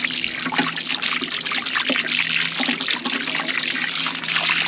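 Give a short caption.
Blue plastic watering can with a sprinkler rose showering a steady stream of water onto pebbles and sand in a plastic bucket, rinsing the bottom layers of a homemade grey-water filter.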